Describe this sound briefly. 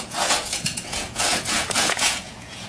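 A carving knife sawing through a roast pork shoulder's crisp skin and meat on a wooden cutting board, in several bursts of rapid back-and-forth strokes with pauses between.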